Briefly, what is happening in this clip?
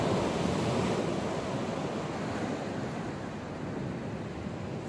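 Choppy sea surf breaking on the beach: a steady wash of waves.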